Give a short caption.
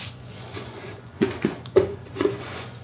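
Paintbrush scrubbing water-based primer onto a powdery plaster-filled ceiling patch.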